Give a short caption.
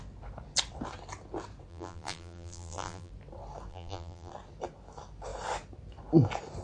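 Close-miked mukbang eating: people biting and chewing a smashed fried chicken meal with raw vegetables, making many irregular crisp crunches and smacking chews.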